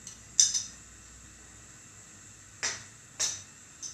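A handful of sharp, light clinks of a utensil tapping against a cooking pot, the loudest a quick pair about half a second in and the rest single taps spread through the seconds after.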